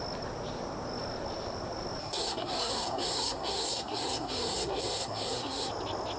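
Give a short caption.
Insects calling in woodland.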